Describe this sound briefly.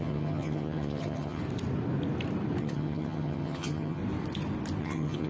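Plastic parcel wrapping crinkling and crackling as it is cut with a blade and torn open.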